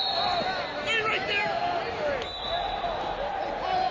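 Wrestling shoes squeaking again and again on the mats, over the voices of a crowd in a large hall. A thin high steady tone sounds twice, briefly near the start and again about halfway through.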